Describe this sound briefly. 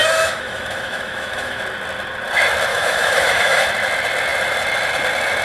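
Sound module of a gauge 1 V100 model diesel locomotive, played through the model's small loudspeaker.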